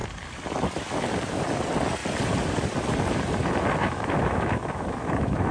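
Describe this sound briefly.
Wind buffeting a phone microphone over the sea.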